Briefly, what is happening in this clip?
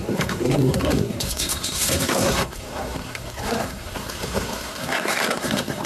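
Tent mesh and fabric rustling and crumpling in irregular bursts as it is bundled up by hand.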